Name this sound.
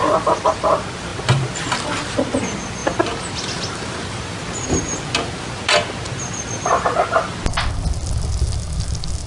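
chicken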